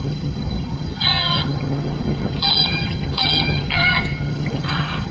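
Greater flamingos calling: about six short, goose-like honks, one every second or so, over a steady low background noise.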